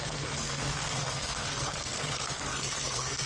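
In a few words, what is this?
running water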